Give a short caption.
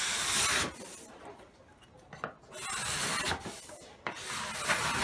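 Steel card scraper pushed across a pine tabletop, shaving the surface. One long stroke.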